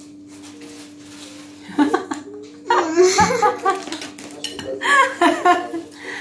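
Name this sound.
laughter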